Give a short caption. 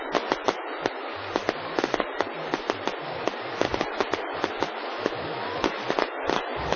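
A fireworks display: a dense, continuous crackling of many small bursts all through, with a few low thumps in among them.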